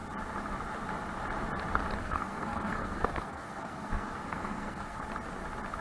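Mountain bike descending a rocky dirt trail: a steady, muffled rumble of the tyres over gravel and dirt, with scattered sharp knocks and rattles as the bike hits stones.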